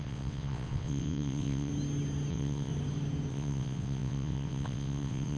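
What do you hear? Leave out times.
Steady low hum.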